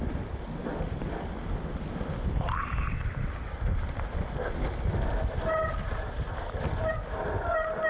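Mountain bike's rear disc brake squealing in short repeated tones from about halfway through, over wind on the microphone and rough rumble from the tyres on the dirt trail. The rear brake pads are worn out.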